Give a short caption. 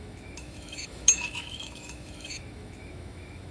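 Teaspoon clinking against a porcelain teacup as it is slowly stirred.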